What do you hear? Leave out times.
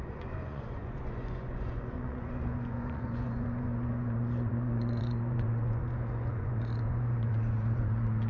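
Steady low engine hum, slowly growing louder, with faint scattered ticks above it.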